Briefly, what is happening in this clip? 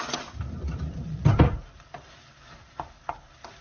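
Kimchi fried rice sizzling in a stainless steel frying pan while a wooden spoon stirs and scrapes it, with scattered sharp taps of the spoon against the pan.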